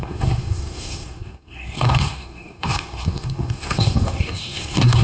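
A 2.5-inch SATA solid-state drive being pushed into a metal laptop drive caddy: handling sounds and several short clicks and knocks, the loudest cluster about four and a half seconds in, as the drive seats in the caddy's connector.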